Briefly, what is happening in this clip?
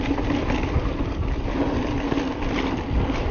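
Wind rushing over the microphone with the rumble and rattle of a mountain bike rolling fast down a dirt bike-park trail.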